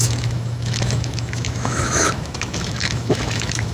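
Metal spoon scraping and clicking against a sea urchin's spiny shell as the roe is scooped out: a few faint, scattered scrapes and clicks, with a brief louder sound near the end.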